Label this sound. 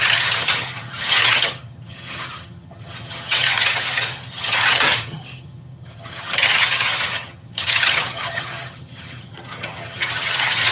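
cat scratcher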